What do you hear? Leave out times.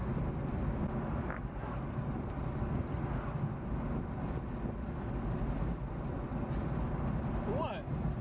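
Steady low rumble of road and engine noise inside a moving car's cabin.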